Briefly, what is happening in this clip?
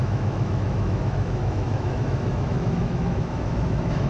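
Steady low drone of running machinery in a ship's engine room, heard from inside the main engine's open crankcase.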